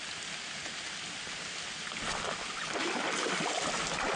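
Light rain falling steadily on a small creek. From about halfway through, irregular knocks and rustling from handling the rod and camera grow louder, with a few low thumps near the end.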